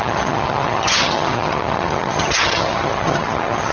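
Two whip swishes through the air, about a second and a half apart, the second ending in a sharp crack. This is the helper's whip used to drive the dog in protection training.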